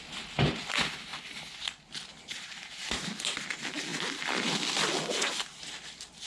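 Disposable blue nitrile gloves being pulled on and worked over the fingers: an irregular rubbery rustling with a few sharp clicks.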